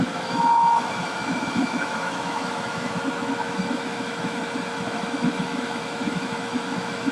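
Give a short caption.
Vacuum cleaner running steadily.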